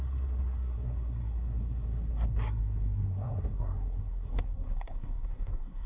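Renault Sport Clio 182's four-cylinder engine running steadily, heard from inside the cabin, with a few short voice sounds midway and several sharp clicks near the end.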